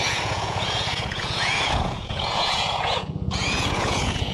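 HPI Jumpshot ST Flux RC truck's brushless electric motor whining up and down in pitch as it accelerates and slows on 2S, with its tyres running over rough pavement and a steady low rumble underneath.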